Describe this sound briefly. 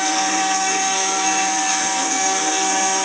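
CNC milling spindle turning a 6 mm carbide end mill through aluminium plate on a contour cut: a loud, steady high whine made of several held tones.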